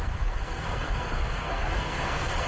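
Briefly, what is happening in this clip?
Heavy diesel earthmoving machinery, a bulldozer and dump trucks, running under load as a loud, deep, uneven rumble with scattered clanks and rattles.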